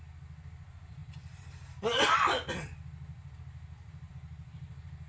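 A man clearing his throat once: a short, harsh burst a bit under a second long about two seconds in, over a steady low hum.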